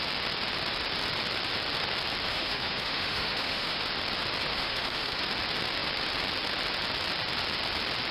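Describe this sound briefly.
Steady, loud static-like hiss from the onboard camera's recording, with no distinct engine note or other event standing out.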